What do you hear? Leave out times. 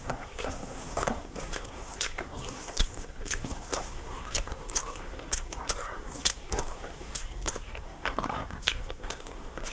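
Close-miked chewing and biting of a mouthful of rice and curry, with irregular mouth clicks and an occasional crunch.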